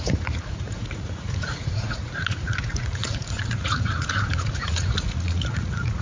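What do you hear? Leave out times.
Schnauzers chewing and crunching live black soldier fly larvae picked off the pavement: a run of irregular small crunches and bites.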